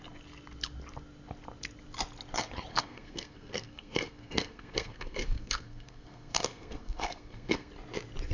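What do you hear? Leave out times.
A person chewing a mouthful of food close to a small microphone.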